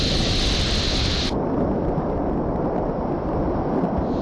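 Whitewater rapids rushing close to a kayak-mounted camera, with heavy rumble on the microphone. The upper hiss cuts off abruptly about one and a half seconds in.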